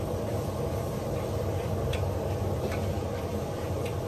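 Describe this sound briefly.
Metal spatula scraping and clanking against a wok as noodles are stir-fried, over a steady sizzle.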